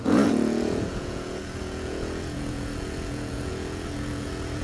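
Husqvarna 701's single-cylinder engine gets a sharp burst of throttle about a third of a second in, lofting the front wheel in third gear. It is then held at steady revs through a high wheelie.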